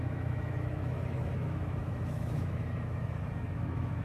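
Caterpillar 988B wheel loader's diesel engine running steadily under load while it carries a large stone block on its forks, with a brief hiss about two seconds in.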